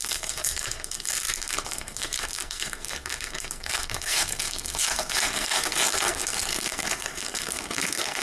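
Plastic wrapper of a 2018-19 Donruss basketball card pack crinkling and tearing as it is peeled open by hand, a dense run of sharp, irregular crackles.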